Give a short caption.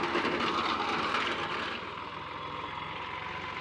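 Tractor engine running under load while a tractor-mounted reaper cuts standing wheat, a steady dense clatter and rustle of the cutter bar and crop over the engine drone.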